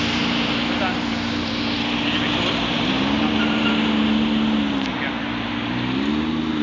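McLaren P1's twin-turbo V8 running at low speed, a steady engine note that rises in pitch about three seconds in, settles back, then rises again near the end as the throttle is lightly applied.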